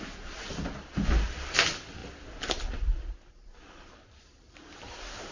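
Footsteps and scuffing of someone walking through a derelict building, with a few dull thuds early on and two sharp clicks or scrapes about one and a half and two and a half seconds in.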